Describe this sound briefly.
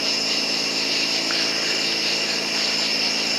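Crickets chirping in a steady night-time chorus, a continuous high pulsing trill.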